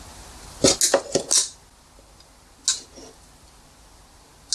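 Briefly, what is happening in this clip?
Hand wire cutters snipping through Cat5e cable and its copper conductors.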